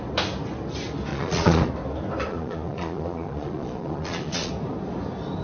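Short knocks and clicks of household handling, the loudest about a second in, with two quick clicks near the end, as a refrigerator door is opened and handled.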